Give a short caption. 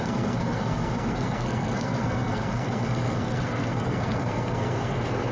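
Small liquid-circulation pump running, water flowing through tubing into an ultrasonic bath tank, a steady low hum under the sound of the water.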